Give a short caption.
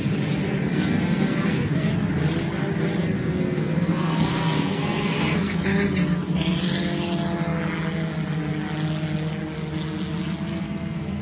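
Sport compact race cars running hard around a dirt oval, their four-cylinder engines revving with pitch rising and falling as cars pass.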